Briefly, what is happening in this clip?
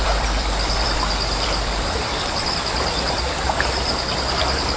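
Steady rushing of a small waterfall and stream.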